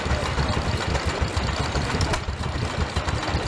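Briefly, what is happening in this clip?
Vintage stationary engines running steadily, with a dense, even run of exhaust beats. The sound breaks off and changes abruptly several times.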